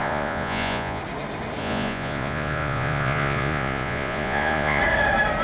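Road traffic passing outside, loudest near the end as a large truck goes by, with a high wavering tone over it at the same time.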